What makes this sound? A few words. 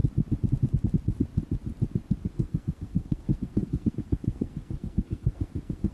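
footsteps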